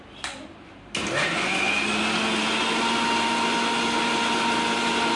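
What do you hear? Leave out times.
Marbex mixer grinder with a steel jar grinding masala: three clicks.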